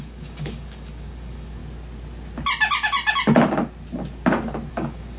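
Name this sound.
squeaky toy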